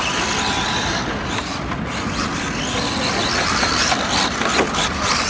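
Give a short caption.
Radio-controlled model rally cars driving on a dirt track, with people talking in the background.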